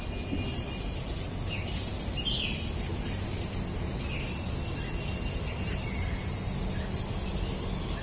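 Outdoor ambience: a few short, high bird chirps over a steady high hiss and a low rumble.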